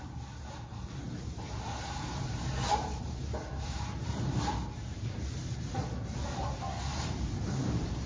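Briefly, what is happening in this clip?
Hand float rubbing over a fresh plaster wall in repeated strokes, a continuous scratchy scraping that swells and eases with the hand's movement.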